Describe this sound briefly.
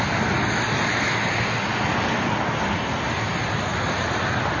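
A passing aircraft overhead: a steady, rushing engine drone that slowly fades.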